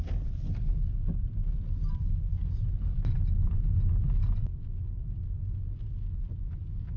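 Steady low rumble of a car driving, heard from inside the cabin: engine and tyre noise on a wet road, with a few faint ticks over it. The level drops a step about four and a half seconds in.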